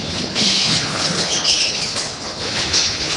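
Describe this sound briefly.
Nugget packaging line running: a bucket elevator and multihead weigher give a steady mechanical clatter.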